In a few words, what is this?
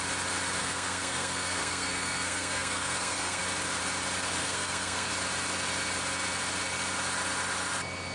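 truck engine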